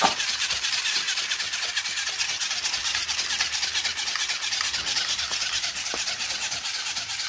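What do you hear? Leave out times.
Battery-powered flapping parrot toy whirring steadily as its small motor drives the wings, with fast fine ticking from the flapping.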